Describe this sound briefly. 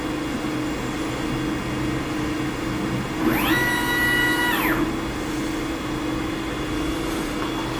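xTool P3 laser running with a steady low machine hum.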